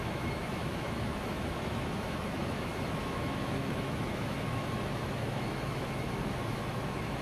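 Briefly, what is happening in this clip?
Container ship's engine-room machinery running: a loud, steady din with a constant high whine over a low hum.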